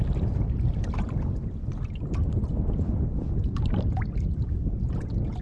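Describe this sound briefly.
Wind buffeting the microphone with a steady low rumble, over small waves slapping against a fiberglass bass boat's hull.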